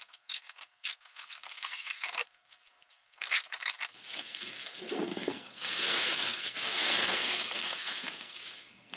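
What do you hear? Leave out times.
Packaging being opened by hand: a cardboard box handled and bubble wrap crinkled and pulled away, in irregular bursts of rustling with many sharp clicks and crackles.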